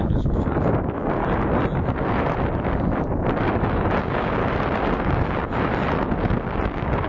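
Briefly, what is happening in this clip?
Wind buffeting the camera's microphone: a loud, steady rushing rumble.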